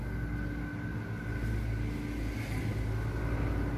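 A motor vehicle's engine running, a low steady rumble that slowly grows louder.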